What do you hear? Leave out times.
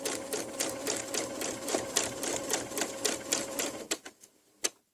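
Domestic electric sewing machine stitching a seam through cotton patchwork pieces.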